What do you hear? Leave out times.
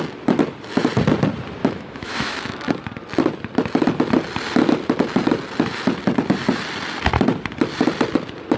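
Fireworks display barrage.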